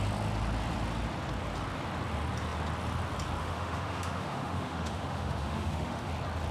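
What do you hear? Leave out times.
City road traffic heard from a moving bicycle: car engines and tyre noise passing close by.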